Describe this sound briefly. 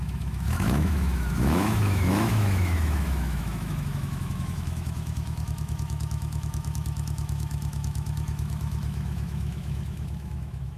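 Air-cooled Volkswagen flat-four with twin carburettors in a Baja Bug, running on a short exhaust.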